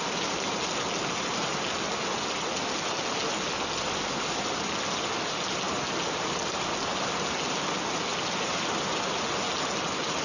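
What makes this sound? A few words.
rain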